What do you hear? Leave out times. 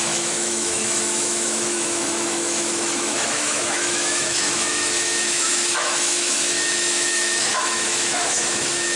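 Plastic injection moulding machine running: a steady hydraulic hum with hiss.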